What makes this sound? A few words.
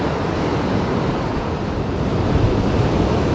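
ocean surf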